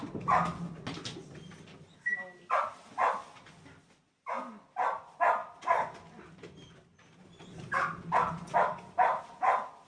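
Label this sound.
dog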